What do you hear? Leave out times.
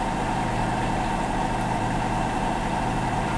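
Hotpoint 10 kg inverter-motor washing machine running steadily in its final spin, a constant motor hum and whine.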